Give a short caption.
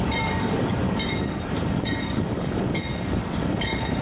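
Norfolk Southern diesel freight train passing directly below.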